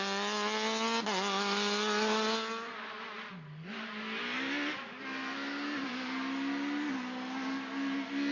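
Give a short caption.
Peugeot 306 Maxi Kitcar's naturally aspirated 2.0-litre four-cylinder rally engine revving hard through gear changes on several passes at speed, pitch climbing and dropping again and again.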